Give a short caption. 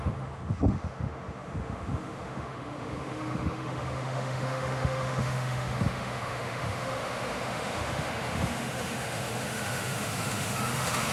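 Scania R490 hooklift truck's six-cylinder diesel engine, growing steadily louder as the truck approaches.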